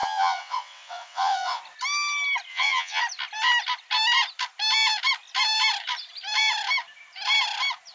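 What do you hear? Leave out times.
Common cranes calling.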